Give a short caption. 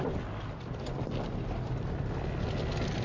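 Volcon Grunt electric off-road motorbike riding a dirt trail. Its motor whine rises and falls with speed over the rush of tyres on dirt and wind on the microphone.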